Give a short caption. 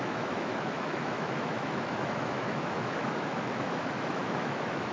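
Small, rocky mountain creek rushing over boulders and riffles: a steady, even rush of water.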